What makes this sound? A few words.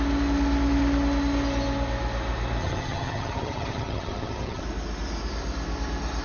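excavator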